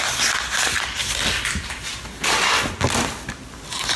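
Paper slips and a plastic document folder rustling and crinkling as they are handled, with two louder rustles a little past the middle.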